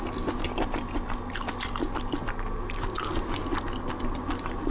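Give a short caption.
Close-miked biting and chewing of whole shell-on shrimp in spicy marinade: steady crunching of the shells and wet, crackly mouth sounds.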